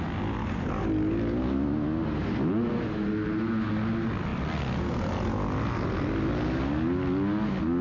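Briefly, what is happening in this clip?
Dirt bike engine revving hard and dropping off again and again as the rider accelerates, shifts and brakes around the track, heard from the rider's helmet.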